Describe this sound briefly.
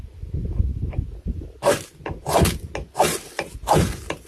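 Steel striker scraped hard down a ferrocerium (ferro) rod to throw sparks into tinder.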